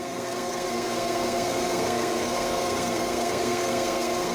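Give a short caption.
Small metal lathe running.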